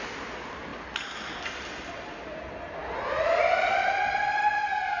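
A siren wailing, rising and then slowly falling in pitch over about three seconds in the second half, the loudest sound here. About a second in there is a single sharp crack.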